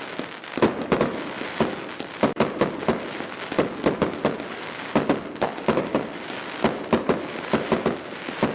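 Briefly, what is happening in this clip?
Fireworks display: aerial shells and crackling stars going off in a dense, rapid string of bangs and crackles with no break.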